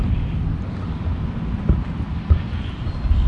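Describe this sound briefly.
Wind buffeting the camera microphone: an uneven low rumble that rises and falls in gusts, with a few faint clicks.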